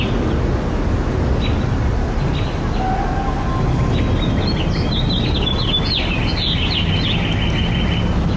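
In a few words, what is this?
songbird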